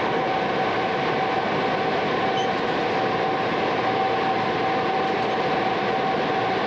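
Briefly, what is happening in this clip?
SNCB class 20 electric locomotive standing with its cooling blowers and electrical equipment running: a steady whirring rush with a constant high whine over it.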